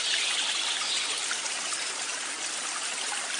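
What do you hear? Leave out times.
Steady trickling of stream water.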